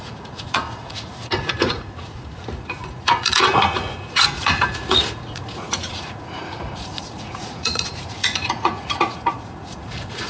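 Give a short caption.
Steel hand tools (locking pliers, needle-nose pliers, screwdriver) clicking and clinking against the parking brake shoes, spring and backing plate while a stiff return spring is stretched into place. Scattered light clinks with a few louder clangs that ring on briefly.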